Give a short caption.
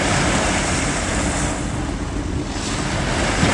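Small waves washing in at the water's edge.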